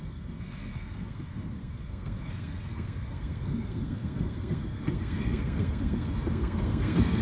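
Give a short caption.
Narrow-gauge steam locomotive approaching and running past.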